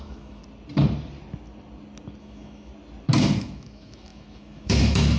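Wooden kitchen cupboard being handled: a knock about half a second in, a louder bang about three seconds in, and two loud bangs close together near the end, like its doors being shut.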